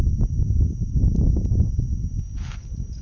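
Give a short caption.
Wind buffeting the microphone in irregular low rumbling gusts, with a faint steady high whine underneath.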